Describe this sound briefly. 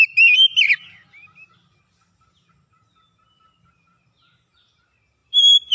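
Oriental magpie-robin (kacer) singing.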